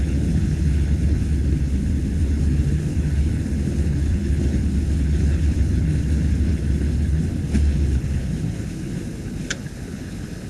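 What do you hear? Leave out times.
Low, steady rumble of an inflatable motorboat under way, with wind buffeting the microphone.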